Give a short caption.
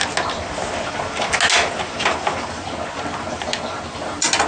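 Small metallic clicks and taps from a riding mower's negative battery terminal bolt and cable being unfastened and lifted off.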